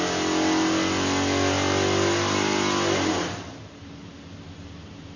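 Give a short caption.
347 cubic-inch stroker small-block Ford V8, carbureted with a hydraulic roller cam, running under load on an engine dyno during a power pull.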